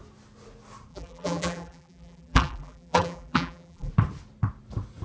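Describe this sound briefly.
A small indoor basketball bouncing on the floor and knocking against a mini hoop's backboard on a door.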